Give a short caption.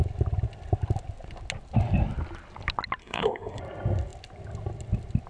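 Muffled underwater water noise picked up through a camera housing below the surface: irregular swishing and gurgling as the swimmer moves.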